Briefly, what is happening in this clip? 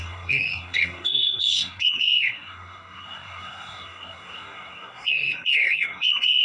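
Oriental magpie-robin singing.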